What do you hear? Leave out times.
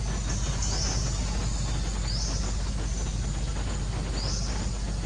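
Tropical forest ambience.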